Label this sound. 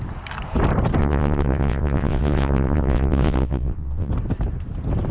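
wind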